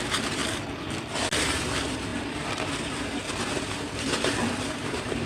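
Dry cement chunks crushed and crumbled by hand in a bowl of cement powder: a continuous gritty crunching and rustling as powder and grit pour down, with a sharp click near the end.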